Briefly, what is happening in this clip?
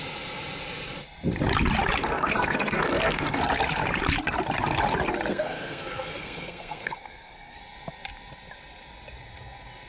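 Scuba diver breathing underwater through a regulator.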